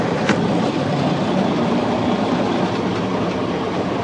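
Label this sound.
car interior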